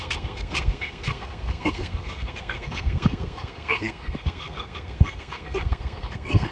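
A man panting hard, out of breath from squats and pull-ups in a 20 lb weighted vest. Scattered short clicks and knocks run through it.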